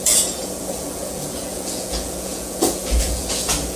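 Kitchen handling noises: one sharp clink of a dish or utensil about a quarter second in, then a few light clicks and low thuds near the end.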